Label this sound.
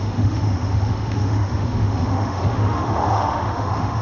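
wind noise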